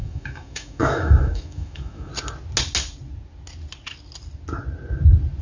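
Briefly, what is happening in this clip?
Light metallic clicks and ticks of a small metal tool and loose pins working in a euro-profile lock cylinder as it is taken apart by hand. The clicks come scattered.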